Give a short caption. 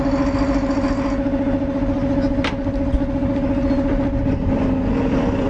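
Military armoured vehicles driving: steady engine and road rumble.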